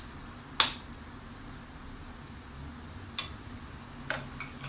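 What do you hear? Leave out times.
Metal spoon clinking against a small stainless steel saucepan while stirring a thin oats and flax seed mixture.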